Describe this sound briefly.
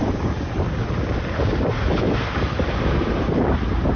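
Airliner engines running.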